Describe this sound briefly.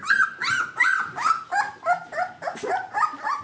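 Two-week-old Newfoundland puppies whining and yelping: a rapid run of short, high-pitched cries, easing off briefly a few times before picking up again.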